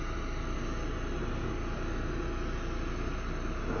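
Lampworking bench torch burning with a steady rushing hiss.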